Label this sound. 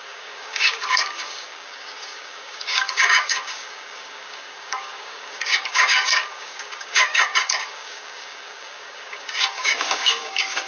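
marking tools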